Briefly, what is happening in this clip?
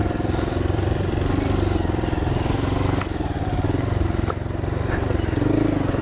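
Honda motorcycle engine running at low revs, its pitch wavering up and down as the bike is eased over a rough, rocky trail. A few short knocks come from the bike going over stones.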